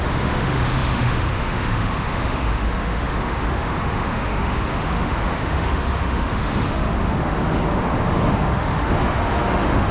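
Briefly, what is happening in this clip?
Road traffic on a city street: a steady wash of cars and other vehicles running past, with a continuous low engine rumble.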